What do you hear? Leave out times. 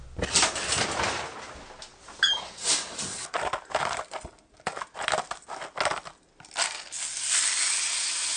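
Steak searing in a cast-iron skillet.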